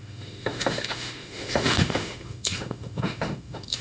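A person biting and chewing food close to the microphone, with irregular short crunching clicks, the sharpest about two seconds in.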